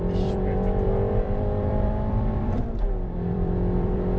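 Tuned Peugeot 308 GTi's 1.6-litre turbocharged four-cylinder, over 300 hp, accelerating hard under full throttle, heard from inside the cabin. The engine note climbs steadily, breaks with a short crack and a drop in pitch as it shifts up about three seconds in, then climbs again.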